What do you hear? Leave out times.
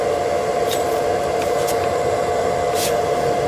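A steady hum underlies a few light clicks and taps of metal hand tools and small parts being handled.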